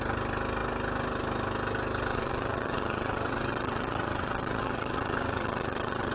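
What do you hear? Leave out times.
Engine of a motorized outrigger boat (bangka) running steadily under way, with water rushing and splashing past the hull.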